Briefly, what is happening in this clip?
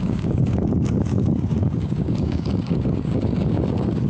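Wind buffeting the microphone: a loud, unsteady low rumble throughout, with a few faint clicks and rustles.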